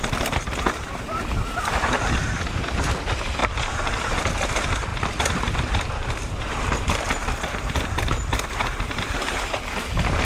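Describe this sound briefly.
Mountain bike descending a rough dirt trail at speed: tyres running over loose dirt and the bike rattling and knocking over bumps, under a heavy rumble of wind on the microphone.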